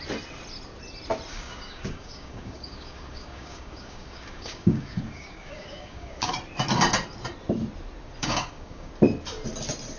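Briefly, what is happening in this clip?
Ceramic plates and metal forks being set down on a cloth-covered table.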